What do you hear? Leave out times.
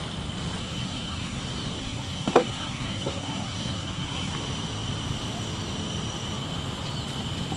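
Steady insect drone of the forest, high and unchanging, with a couple of faint short bird calls.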